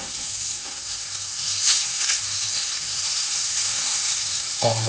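Meat skewers and minced-meat patties sizzling on an electric grill, the fat crackling and spitting over the heating element. The crackle grows louder about one and a half seconds in.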